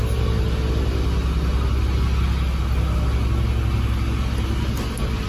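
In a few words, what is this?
rumble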